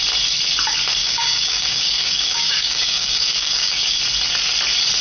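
Cooking oil heating in an aluminium kadai on a gas stove, giving a steady, high sizzling hiss. A couple of light metallic clicks of a steel spoon against the pan come about a second in.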